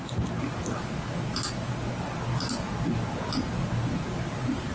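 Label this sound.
computer mouse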